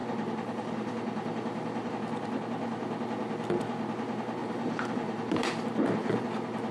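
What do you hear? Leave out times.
Plastic baby bottles being handled on a counter: scattered clicks and knocks as caps and bottles are fitted and set down.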